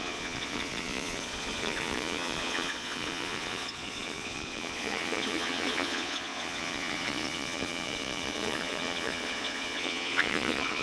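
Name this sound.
drill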